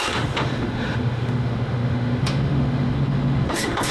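Sharp metallic clicks and clinks of metal side plates being handled and fitted onto a Yarbo robot snowblower: a single click just after the start and a quick cluster near the end, over a steady low hum.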